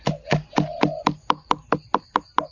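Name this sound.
knife chopping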